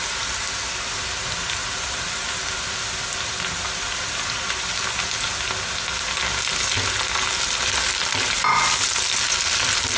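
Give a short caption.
Chopped vegetables frying in hot oil in a nonstick pan, a steady sizzle, while a spatula stirs and scrapes through them with scattered soft knocks.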